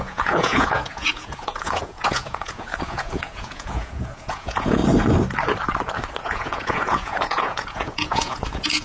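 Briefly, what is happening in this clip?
A dog chewing broccoli.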